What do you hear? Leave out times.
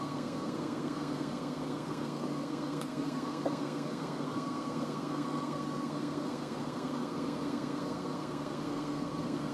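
Steady mechanical hum in a small room.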